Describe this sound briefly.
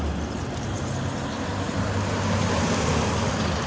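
Road traffic with a pickup truck driving past.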